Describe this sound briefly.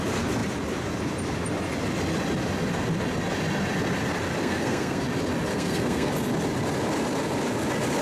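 Freight train cars (boxcars and a centerbeam lumber flatcar) rolling past at close range: a steady rumble and clatter of steel wheels on the rails.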